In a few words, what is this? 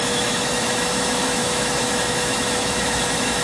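shop vac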